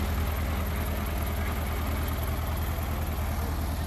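A heavy vehicle engine idling steadily with a deep, even throb.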